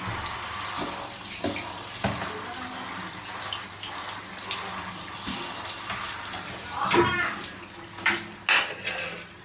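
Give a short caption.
Handheld shower head spraying warm water over a wet cat's fur, a steady hiss of running water.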